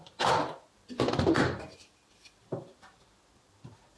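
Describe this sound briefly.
Cordless drill driving screws into wooden boards.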